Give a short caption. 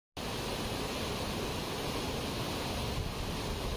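Whitewater rushing and tumbling over boulders in a rocky stream below a waterfall, a loud, steady rush.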